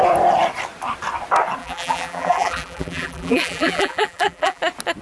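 Two dogs play-fighting in the snow. A rough growl comes in the first second, and near the end there is a quick run of about eight short, yapping barks.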